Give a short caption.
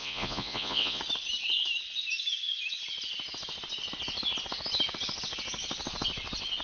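A large flock of small birds chattering in a marsh, many chirps and calls overlapping into one continuous twittering.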